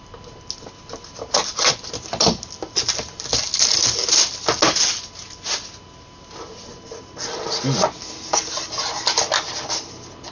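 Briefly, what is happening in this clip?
Hands handling a cardboard trading-card hobby box and its plastic wrapper: rustling and crinkling with scattered clicks and taps against the table.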